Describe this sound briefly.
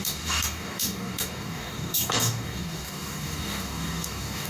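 Quail egg shell being cracked and picked open with the fingers.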